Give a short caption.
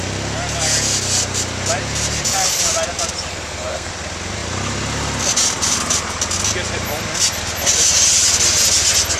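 Polaris RZR side-by-side engine running and revving in two spells as the vehicle crawls over slickrock, with bursts of hissy noise in between.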